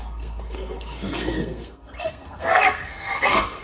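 Noisy breathing of an American Bully dog, with two short, louder huffs in the last second and a half.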